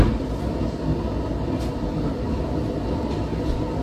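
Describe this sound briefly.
Steady low room rumble with a few light clicks and knocks from a ceramic plate of hard taco shells being handled on a stone countertop.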